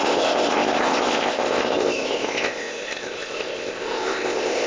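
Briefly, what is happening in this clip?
A small engine running with a high, buzzing drone.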